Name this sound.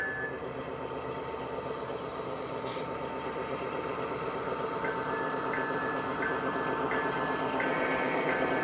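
model train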